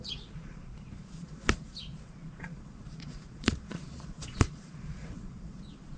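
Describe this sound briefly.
Hand embroidery with yarn on cotton fabric: quiet handling and pulling of the cloth and thread, with about eight sharp clicks spaced irregularly over a steady low hum.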